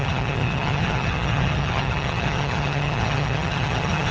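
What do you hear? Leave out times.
Freight train of tank cars and covered hoppers rolling past over a grade crossing: a steady rumble and clatter of wheels on rail.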